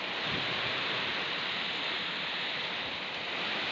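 Heavy tropical rain pouring down in a steady, even rush onto the street and roofs during a windstorm.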